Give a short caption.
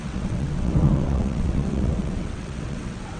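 Heavy rain falling steadily.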